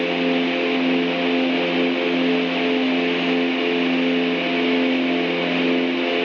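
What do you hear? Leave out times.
Cabin noise of a Piper Aztec's twin Lycoming six-cylinder piston engines and propellers at climb power after takeoff: a loud, steady drone with a slow pulsing beat.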